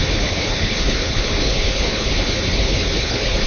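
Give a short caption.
GMC Acadia's 3.6-litre V6 idling with a steady rumble. The engine has a fuel-trim fault and a cylinder 1 misfire.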